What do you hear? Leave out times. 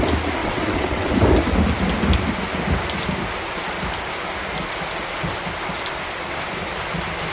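Thunder.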